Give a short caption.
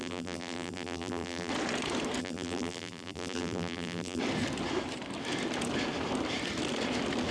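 Mountain bike rolling fast down a dusty dirt trail: steady tyre noise on loose dirt with the bike's chain and frame rattling and scattered knocks.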